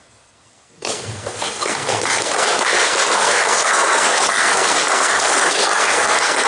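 Audience applauding: many people clapping, starting suddenly about half a second in and continuing at a steady, full level.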